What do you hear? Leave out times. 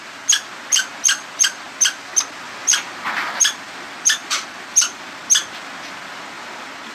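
Squirrel chattering.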